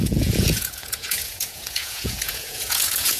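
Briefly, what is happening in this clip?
Footsteps through dry bamboo leaf litter and dead bamboo debris: irregular crunching and sharp snaps of brittle stalks breaking underfoot.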